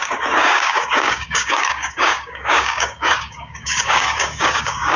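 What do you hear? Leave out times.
Close-miked crunching of a mouthful of matcha-powder-coated ice being chewed, in a quick, irregular run of sharp crunches.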